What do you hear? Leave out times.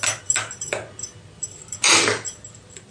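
A spoon clicking and scraping against a glass bowl in quick, irregular strokes as it stirs instant coffee powder into thick cake batter.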